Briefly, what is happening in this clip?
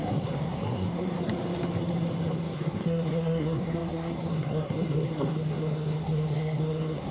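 Engine of a small rail vehicle running steadily as it carries the rider along the track, its pitch wavering a little.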